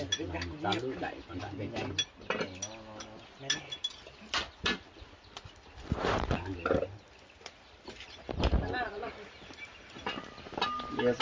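Bowls and chopsticks clinking against a metal serving tray as dishes are set out, with voices in the background and a dull thump about eight and a half seconds in.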